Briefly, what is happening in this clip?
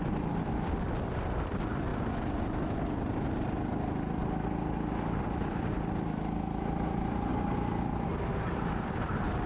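Go-kart engine running continuously at racing speed, heard from the driver's seat.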